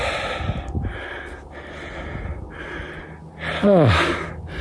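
A man breathing hard as he recovers from sets of double kettlebell overhead presses: about five quick, breathy breaths in the first three seconds, then a loud voiced exhale that falls in pitch about four seconds in.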